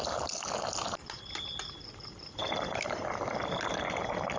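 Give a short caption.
Frog pieces in chili sauce simmering in a frying pan, bubbling and sizzling steadily.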